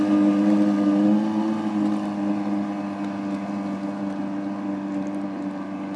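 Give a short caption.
JPmarine 530 inflatable boat's engine speeding up.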